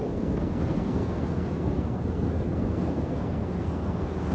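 Steady wind rumble on the microphone over open water, with the outboard motor of a fibreglass sport boat running at speed in the distance.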